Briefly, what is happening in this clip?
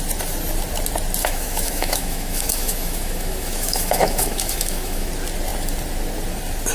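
Wires and plastic plug-in connectors of a hazard-light wiring kit being handled and pushed together: rustling and crinkling with a handful of sharp clicks scattered through, as the connectors snap home.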